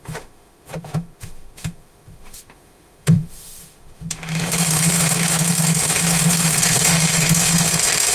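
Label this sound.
dice shaker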